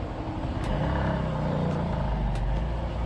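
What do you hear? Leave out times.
Motorcycle engine running under way with road and wind noise, its pitch rising and falling through the gears.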